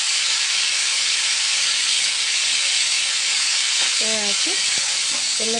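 A steady, even hiss, loudest in the high range, with a few short spoken sounds about four seconds in and near the end.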